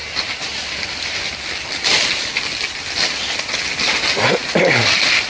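Loose potting soil rustling and scraping as it is scooped by hand into a plastic nursery bag. About four seconds in comes a short, loud voice-like call that falls in pitch.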